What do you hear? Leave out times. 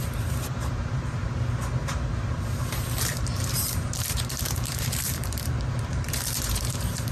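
Bubble wrap and plastic packaging crinkling and crackling in bursts as items are handled and unwrapped.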